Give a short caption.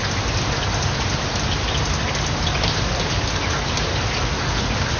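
Steady light rain, with individual drops heard as faint scattered ticks.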